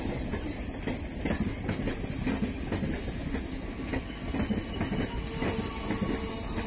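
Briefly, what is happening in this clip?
Passenger train coaches rolling past close by on a curve.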